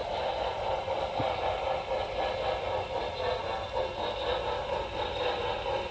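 Model train running steadily along its track, heard from a camera riding on it: a continuous hum of the motor and the wheels rolling on the rails.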